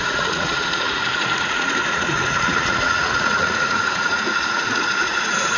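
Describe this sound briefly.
Underwater sound heard through a camera's waterproof housing.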